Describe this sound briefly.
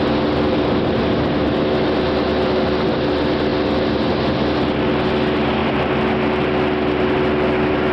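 Motorboat's engine running at a steady cruise, a constant drone with a rush of wind and water over it.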